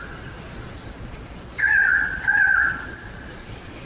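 A single two-part bird call about two seconds in, standing out over near silence and a few faint, high distant bird chirps.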